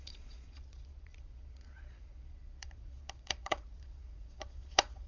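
Light clicks and ticks of a small screwdriver on the screws that hold the LCD panel in a Dell Latitude E7470 laptop's lid, with scattered light clicks and a few sharper ticks; the sharpest comes about four and a half seconds in.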